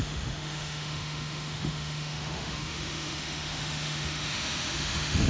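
Steam hissing steadily from a pair of steam locomotives, blowing from low down beside the cylinders and growing a little louder, over a steady low hum. Wind gusts on the microphone near the end.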